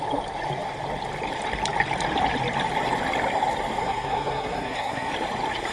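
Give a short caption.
Underwater sound of a scuba dive: a steady bubbling water noise.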